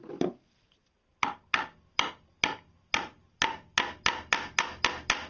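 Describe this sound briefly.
Hammer blows on metal parts set in a white plastic disc.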